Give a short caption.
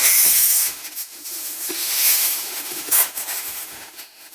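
A cardboard box being cut open with scissors and unpacked, with scattered knocks of cardboard and packing being handled.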